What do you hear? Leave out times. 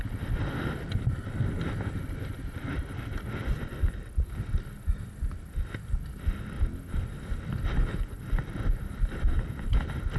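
ATV engines running as quads ride a muddy trail.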